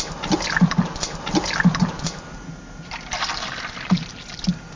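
Coffee poured from a coffee pot into a foam cup, splashing and trickling in the second half. It is preceded by a series of light thumps and clicks.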